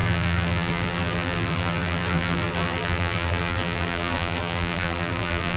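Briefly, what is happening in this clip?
Steady rain falling, an even hiss.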